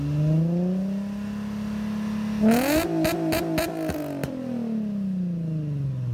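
A car engine revved hard through its exhaust: the pitch climbs and holds, then about two and a half seconds in it spikes with a quick series of sharp cracks and pops from the exhaust, and the revs fall slowly back down.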